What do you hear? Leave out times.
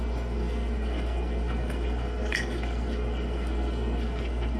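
Eating sounds: a metal fork clinking and scraping against a plate.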